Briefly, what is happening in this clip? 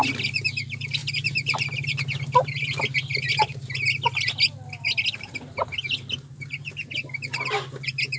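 Chicks of a Herati hen peeping continuously in rapid, high, short calls.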